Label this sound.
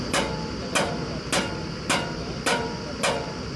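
drilling rig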